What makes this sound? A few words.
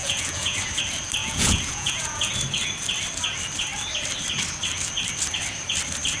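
guinea pig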